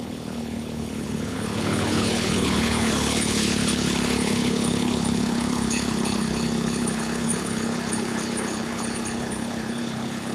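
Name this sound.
motorcycle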